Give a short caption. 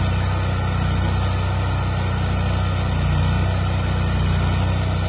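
Lincoln engine-driven welder running steadily with a deep, even hum, under load from arc welding hinges onto steel.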